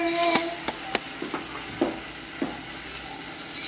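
Handmade corn tortilla cooking on a hot metal griddle, with a faint sizzle and about half a dozen small crackles and ticks as it puffs up. A brief drawn-out voice sounds in the first second.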